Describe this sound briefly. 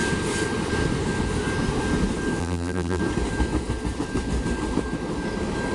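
Freight train cars rolling past close by, a steady rumble of steel wheels on rail. A thin, steady high tone runs through it.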